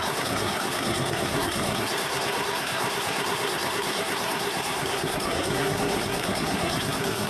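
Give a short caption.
15 HP three-phase electric air compressor running steadily, its electric motor driving the belt-driven piston pump.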